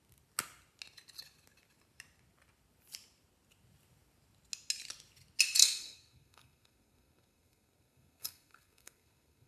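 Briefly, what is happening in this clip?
Hand-handling sounds of small plastic toys and slime: scattered short clicks, crinkles and soft squishes, with quiet gaps between.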